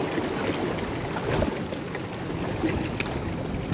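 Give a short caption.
Small sea waves washing and lapping against shoreline rocks, a steady wash of water.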